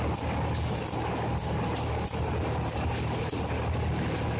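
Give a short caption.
Loud, steady run of a tractor engine pulling a Riviere Casalis KR40 small square baler through a hay windrow, with the baler's mechanism clattering in a regular beat as it bales.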